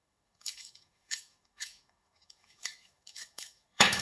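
Short, scratchy scrapes and clicks, about seven of them spread over four seconds, as the chain-oil hole in a plastic electric chainsaw housing is scraped clean, then a louder clatter near the end.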